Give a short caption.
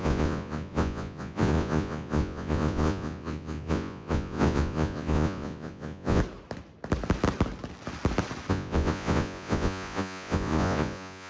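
Two consumer firework cakes, a Jorge JW4011 and a Tropic TB251 salute fan, firing overhead.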